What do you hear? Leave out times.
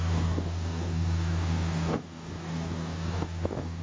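The single diesel engine of a 34-foot Luhrs sportfishing boat running under way, a steady low drone over water and wind noise.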